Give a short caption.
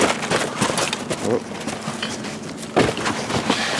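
Hands rummaging through dumpster trash: styrofoam, cardboard boxes and plastic bags being shifted, crinkled and crunched in a continuous run of rustles, crackles and knocks.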